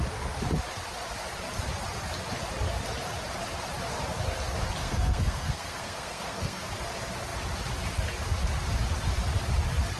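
Pond fountain jet splashing steadily into the water, with an uneven low rumble underneath.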